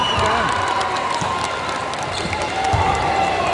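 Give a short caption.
Many overlapping voices of players and spectators talking and calling out, with a basketball bouncing on the hardwood court.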